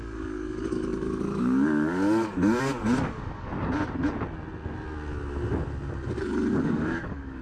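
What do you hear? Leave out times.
Dirt bike engine under way, revving up in pitch and easing off again and again as it is ridden.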